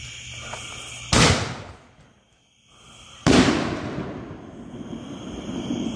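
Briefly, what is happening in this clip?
Consumer fireworks cake firing aerial shots.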